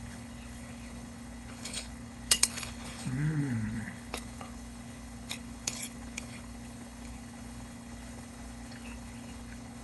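Metal spoon clinking and scraping on a ceramic plate during a meal, with a few sharp clinks, over a steady low hum. A brief hummed "mm" about three seconds in.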